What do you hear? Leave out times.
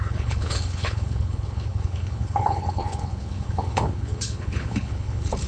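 Grated zucchini being squeezed by hand over an enamel bowl: irregular wet squelches and drips of juice. Birds chirp briefly now and then over a steady low hum.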